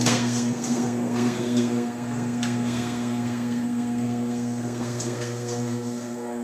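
Motorized 16-foot raked stage turntable rotating: its drive humming steadily with a pitched whine, with scattered light clicks, getting a little quieter near the end.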